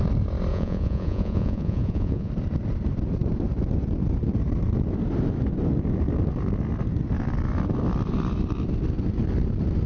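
Sport motorcycle riding at road speed, recorded on board: a loud, steady rush of wind and road noise over the bike's engine.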